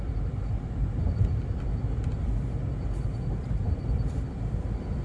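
Steady low rumble of road and engine noise inside a moving SUV's cabin, with a few faint small clicks.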